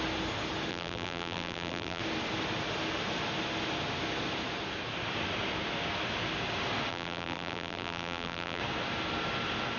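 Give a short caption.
Jet airliner engines running steadily at low power.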